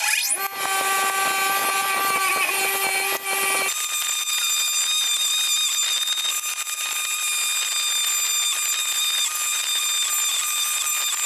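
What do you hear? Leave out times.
Clicks and clatter of small metal parts being handled.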